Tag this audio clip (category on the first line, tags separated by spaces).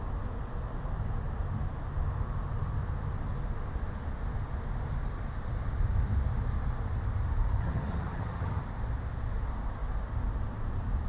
Soundscapes > Nature
natural-soundscape nature alice-holt-forest soundscape meadow phenological-recording raspberry-pi field-recording